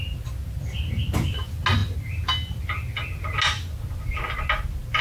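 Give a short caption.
A small bird chirping in short trills, with a few sharp metallic clicks and taps from hand work on an engine bracket and its bolts.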